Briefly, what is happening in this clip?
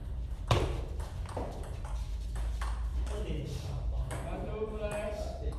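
Table tennis ball clicking off paddles and the table in a rally.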